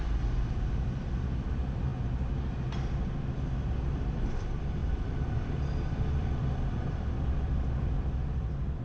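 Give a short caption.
A car driving slowly through a road tunnel, heard from inside the cabin: a steady low rumble of engine and tyre noise.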